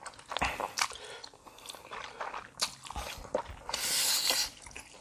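Close-miked eating sounds of two people: wet chewing and small mouth clicks on spicy carbo noodles and king crab meat, with a short hissy noodle slurp about four seconds in.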